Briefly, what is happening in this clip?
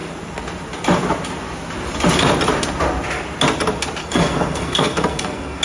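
Mechanical punch presses stamping sheet metal.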